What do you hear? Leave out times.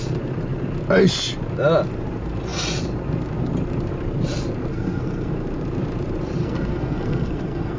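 Car driving slowly on a rough, muddy road, heard from inside the cabin.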